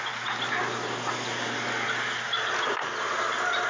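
Chickens clucking in a few short, scattered calls over a steady background hiss.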